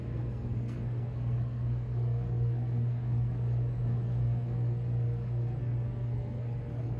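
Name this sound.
machine hum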